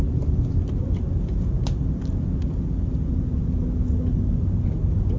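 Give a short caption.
Steady low rumble of distant road traffic, with a faint droning hum that wavers a little. Scattered faint clicks come from a coyote nosing and eating birdseed off the ground close by.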